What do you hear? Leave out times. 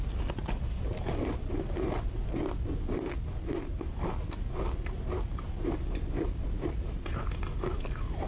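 Biting and chewing a block of compressed shaved ice coated in matcha powder: many quick, crisp crunches one after another as the icy block breaks between the teeth.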